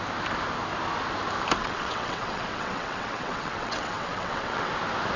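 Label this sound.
ambient noise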